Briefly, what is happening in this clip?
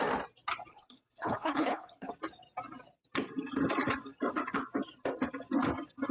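Dishes and silverware clinking and clattering as they are handled and put away, in many short knocks and clinks.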